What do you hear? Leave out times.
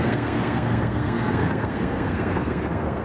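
Heavy truck engine running close by as the truck drives past, with road and wind noise.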